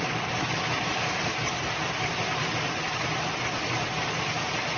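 Custom 1965 Chevrolet Impala's 377 small-block Chevrolet V8 with dual-quad carburetors idling steadily.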